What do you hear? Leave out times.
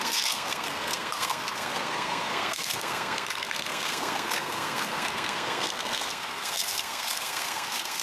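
Dry bamboo leaves and bamboo-shoot husks crackling and rustling as they are handled and trodden on, in short irregular snaps over a steady background hiss.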